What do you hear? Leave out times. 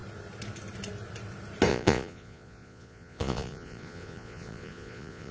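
Kitchen clatter from a metal sieve being shaken and tapped over a large bowl of crumbs.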